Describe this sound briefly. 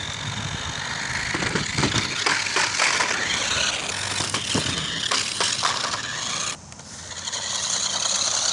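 A New Bright Desert Rat toy RC buggy, with a battery-powered electric motor and gears, whirring as it drives.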